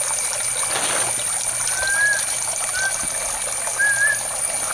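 Water pouring steadily from a pipe outlet into a tarpaulin-lined aquaponic fish pond, heard faintly as a continuous splashing trickle. Three short bird chirps come over it at about two, three and four seconds in.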